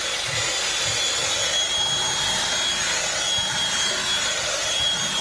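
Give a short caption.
Black & Decker PAV1205 Pivot 12-volt handheld car vacuum running steadily with a high motor whine while its nozzle is drawn over the carpet.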